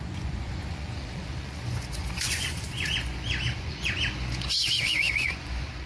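A small bird calling: a run of about five short, falling chirps, then a brief loud rustling burst with a quick warbling trill.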